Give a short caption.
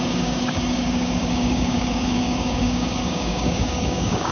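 Caterpillar 308 CR mini excavator's diesel engine running steadily, its note shifting up and down as the boom is worked, with a few sharp knocks.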